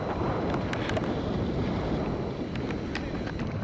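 Wind buffeting the camera microphone: a loud, steady rumble with a few faint ticks through the middle.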